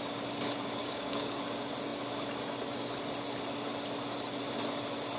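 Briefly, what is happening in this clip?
A steady machine-like hum with a rushing noise and one constant low tone, unchanging throughout, with a few faint ticks.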